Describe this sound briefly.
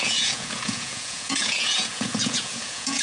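Wire-mesh skimmer scraping and clinking against an aluminium kadai as semolina laddoos fry in shallow oil with a light sizzle.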